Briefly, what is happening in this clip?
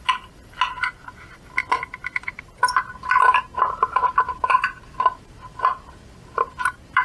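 Scattered small clicks and taps of plastic and metal being handled, at times several in quick succession: a panel-mount power connector being fed through the hole of a plastic project box and its nut threaded back on.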